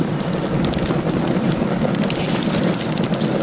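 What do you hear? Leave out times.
Wood fire burning in a fireplace: a steady low rush of flame with irregular crackles and sharp pops, a few of them louder than the rest.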